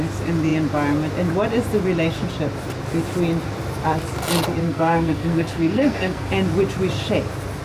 soundwalk, Koli, Finland, Suomi, Suomen tasavalta - soundwalk, Koli
Koli, soundwalk, introduction, ideas, words, Finland, WFAE, Hildegard Westerkamp, Suomi